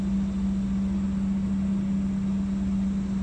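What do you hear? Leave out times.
Steady mechanical hum with one constant low tone, over a faint rumble, unchanged throughout.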